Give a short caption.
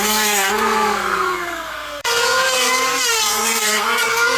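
Electric hand planer running and shaving a wooden board.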